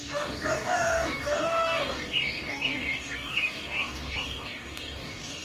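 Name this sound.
rooster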